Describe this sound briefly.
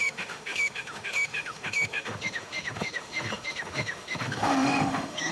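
Animal calls.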